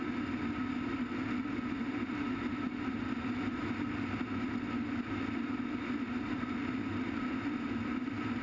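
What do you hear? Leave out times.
Cargo aircraft in flight heard from the open rear ramp: a loud, steady drone of engines and rushing slipstream.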